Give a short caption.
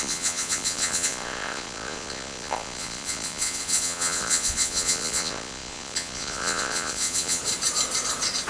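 Razor blade scraping along a RockShox Pike fork stanchion, shaving the raised burrs off scratches so they sit flush with the tube.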